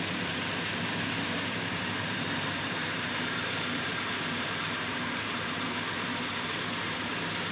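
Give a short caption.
Homemade bandsaw running steadily, its motor humming while the blade cuts through a wooden board.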